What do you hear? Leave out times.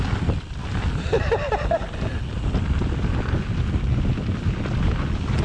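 A mountain bike riding down a dirt singletrack: wind buffeting the camera microphone over the rumble of the tyres on the trail and a steady run of rattles and knocks from the bike.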